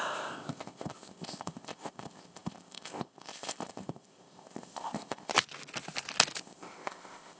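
Handling noise: cloth rubbing and rustling against the camera's microphone, with irregular sharp clicks and knocks, the loudest a little over three seconds in.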